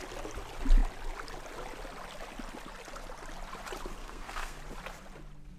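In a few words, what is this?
stream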